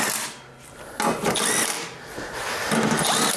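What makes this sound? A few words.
impact driver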